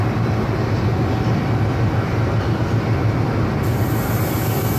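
Steady, loud machine drone with a low hum from a powered-up CNC plasma cutting table and its equipment. About four seconds in, a high hiss joins it and carries on.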